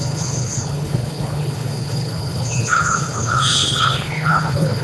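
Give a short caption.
Outdoor nature ambience: a steady high insect drone.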